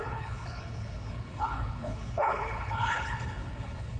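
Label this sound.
dog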